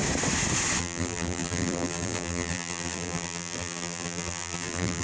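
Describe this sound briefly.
Waves breaking and washing on a beach, with wind blowing steadily across the microphone.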